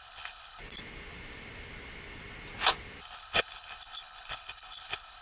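Computer mouse clicking: a quick double click about half a second in, a single louder click near the middle, then two more double clicks.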